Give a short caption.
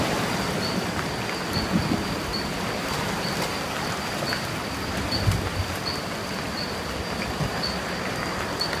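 Steady rain falling on the forest leaves, mixed with surf washing on the rocks. An insect keeps up a high-pitched, evenly pulsing call over it.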